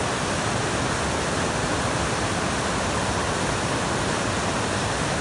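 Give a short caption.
South Fork Snoqualmie River in flood, rushing white over boulders.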